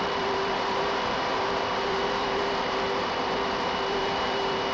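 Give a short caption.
Automated factory handling machinery running: a loud, steady machine drone with several constant humming tones, one of them pulsing slightly.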